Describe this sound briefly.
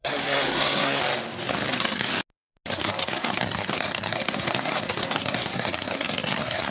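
Drag racing car engines: a burnout with engines revving.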